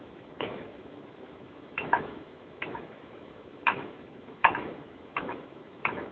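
A small hand tool clicking against a stainless steel door as it presses a rubber gasket into the door's groove: about eight short, sharp clicks at irregular intervals, some in quick pairs.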